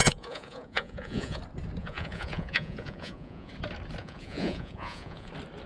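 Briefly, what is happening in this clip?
Scattered clicks, clanks and scrapes of hand tools and gear being handled on a wooden utility pole and a ladder.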